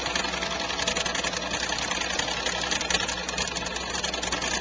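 Machinery of a fire-alarm diaphone system running steadily: a dense mechanical clatter over a low hum.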